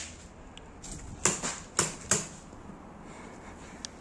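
Paintball markers firing: a few sharp pops, three in quick succession around the middle, the loudest about one and a half seconds in.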